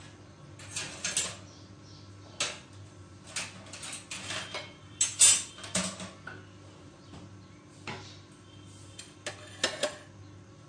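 Steel kitchenware clinking and clattering in a run of irregular sharp knocks, with a faint steady low hum underneath.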